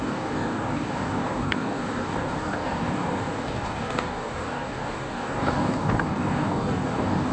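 Steady road and engine noise of a moving car heard from inside the cabin, a low rumble with a few faint ticks; it gets somewhat louder from about five seconds in.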